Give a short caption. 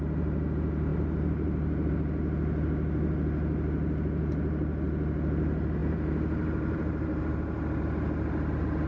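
Small passenger ferry's engine running steadily while the boat is under way: a constant low drone that holds an even pitch throughout.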